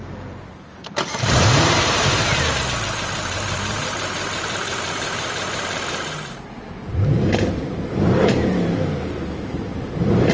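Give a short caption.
Audi RS 7's 4.0-litre twin-turbo V8 revved with the car in Park.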